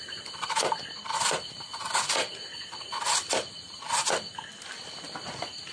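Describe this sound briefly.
Knife slicing a fresh bamboo shoot by hand.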